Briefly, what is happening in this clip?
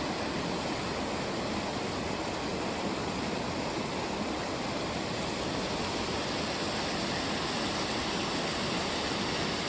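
Water pouring over a low concrete weir and churning in the pool below, a steady rush with no breaks.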